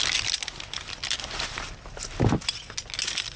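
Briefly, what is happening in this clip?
Camping gear being handled: knocks and clicks on a hard plastic storage box, the nylon bag of a Helinox folding camp chair rustling as the chair is taken out, and its aluminium pole frame clacking.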